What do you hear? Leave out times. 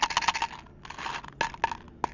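Plastic candy wrappers being handled and unwrapped by hand: irregular bursts of crinkling and tearing, with a few sharp clicks.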